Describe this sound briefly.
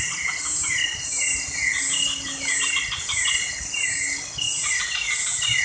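Night chorus of insects.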